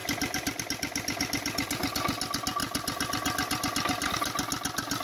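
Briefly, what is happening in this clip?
H V McKay Sunshine 7 hp type E two-stroke stationary engine running steadily, its firing beats coming in a rapid, even rhythm.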